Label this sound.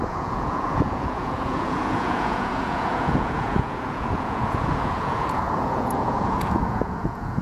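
vehicle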